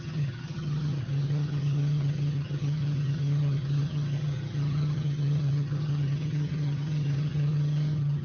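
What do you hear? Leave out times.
Small red Honda gasoline engine running just after a cold start on choke.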